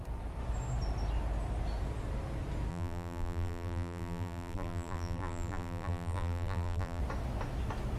Promenade au fil de l'eau, Chem. des Confins, Aix-les-Bains, France - Ambiance du sentier
Au bord du sentier de la promenade au fil de l'eau. le murmure des feuillages, les bruissements des roseaux agités par la brise, quelques mésanges et merles, les bruits d'un chantier voisin, bateau sur le lac.....